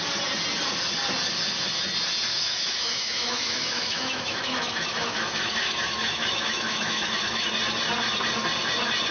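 Metal lathe turning a crankshaft: a steady hissing, scraping cutting noise over the running machine, with a fast rhythmic ticking coming in about halfway through.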